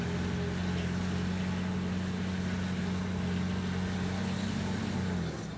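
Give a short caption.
Mitsubishi L300 van's engine running at steady revs while driving, heard from inside the cab.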